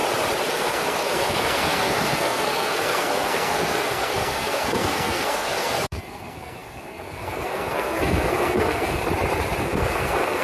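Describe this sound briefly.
Sea surf breaking and washing onto a sandy beach: a steady rushing noise.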